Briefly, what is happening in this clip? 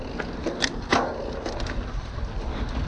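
Mountain bike riding down a dirt trail: the tyres rumbling over the ground and the bike rattling, with a few sharper knocks over bumps.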